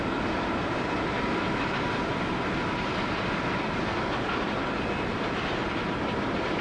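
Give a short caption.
Airliner jet engines running steadily: an even rumble with several steady whining tones over it, holding level with no rise or fall.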